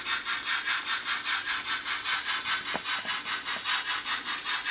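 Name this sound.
model steam locomotive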